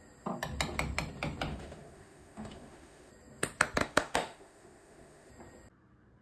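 A cooking spoon stirring a large pan of nihari gravy and knocking against the pan, in two bursts of sharp clinks; the second, about three and a half seconds in, is the loudest, about five quick knocks.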